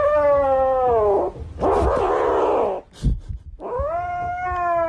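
Grey kitten yowling: two long drawn-out calls, the first slowly falling in pitch, with a short breathy, hissing sound between them.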